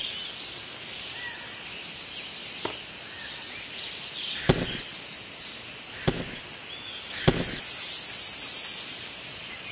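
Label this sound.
bricks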